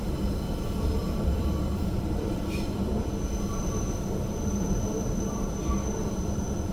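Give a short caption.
Queensland Rail EMU electric train heard from inside the carriage while running: a steady rumble of wheels on rail with a constant hum, and short high wheel squeals now and then.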